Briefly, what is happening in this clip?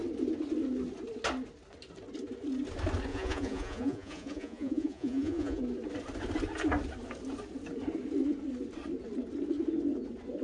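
Racing pigeon hen cooing on and on in a low, warbling tone, with a few sharp clicks. She is a hen guarding her young squab and is agitated.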